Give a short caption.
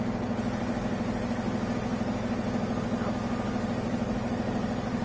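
Small engine-driven air compressor running steadily with a fast, even pulse, pumping air to refloat a sunken boat.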